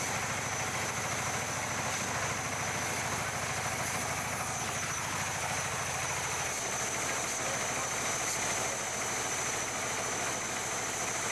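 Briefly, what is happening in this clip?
Small tractor's engine running steadily at constant speed, driving a tractor-mounted band saw that cuts logs into firewood.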